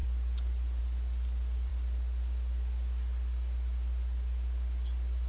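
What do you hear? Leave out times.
Steady low electrical hum with constant hiss, with a few faint short ticks scattered through it.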